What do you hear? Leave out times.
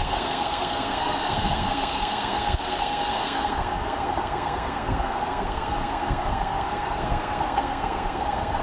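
Steady machine-shop drone, a constant hum over a low rumble, as shop machinery runs.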